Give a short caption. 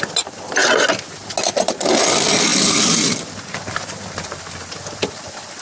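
Metal jack stand and floor jack being handled and set under the van on a concrete floor: a string of clanks and scrapes.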